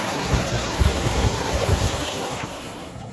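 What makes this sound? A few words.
stream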